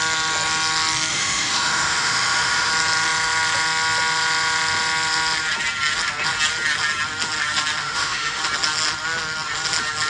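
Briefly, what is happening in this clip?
A podiatry nail drill running with a steady whine while its burr grinds down a thick, yellowed big toenail.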